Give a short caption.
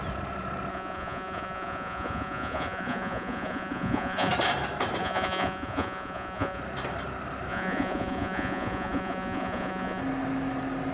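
Gehl DL12-55 telehandler's John Deere turbo diesel running under hydraulic load as the boom is lowered and retracted, with a steady high whine over the engine.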